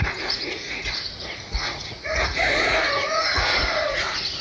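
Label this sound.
rooster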